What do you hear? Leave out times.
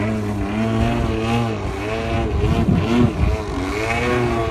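Two-stroke gasoline engine of a radio-controlled 3D aerobatic airplane running.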